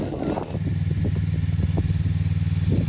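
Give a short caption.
Sport quad's engine revving, rising in pitch, as it jumps a sand dune.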